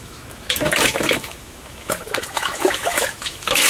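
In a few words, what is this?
knife scraping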